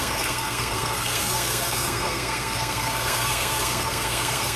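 Kitchen tap running in a steady stream, shut off abruptly near the end.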